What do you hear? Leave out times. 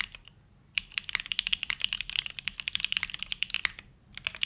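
Typing on a Vertex Arc60 60% mechanical keyboard, built plateless with no foam, with hand-lubed Gateron Oil King linear switches and GMK Bento R2 keycaps.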